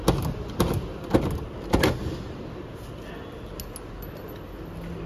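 Sharp knocks about twice a second as a number plate is fixed to the rear of a car, stopping about two seconds in.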